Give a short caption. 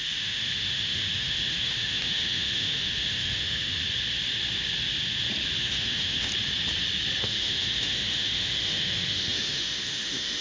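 Steady, high-pitched insect chorus over a low rumble.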